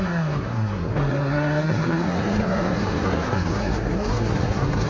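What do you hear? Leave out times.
In-car sound of a Spec Racer Ford Gen3 at speed: its 1.6-litre Ford four-cylinder engine under heavy wind rush.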